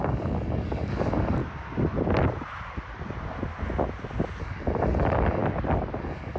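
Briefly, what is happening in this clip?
Wind buffeting the camera microphone: an uneven low rumble broken by sudden louder gusts.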